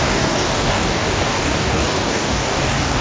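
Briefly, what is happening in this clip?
Steady rushing noise of wind on the microphone and ocean surf, with no engine clearly heard.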